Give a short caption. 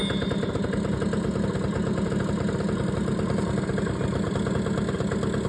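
1991 Honda EZ90 Cub minibike engine started from cold: two sharp clicks.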